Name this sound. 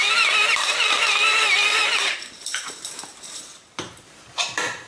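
pepper mill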